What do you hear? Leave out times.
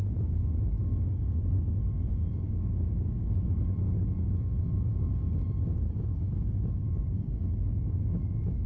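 Airliner's jet engines at takeoff power and its wheels rumbling on the runway during the takeoff roll, heard inside the cabin: a loud, steady rumble with a faint high whine.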